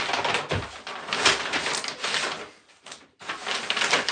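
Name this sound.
paper envelope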